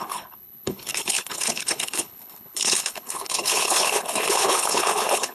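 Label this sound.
packaging rustle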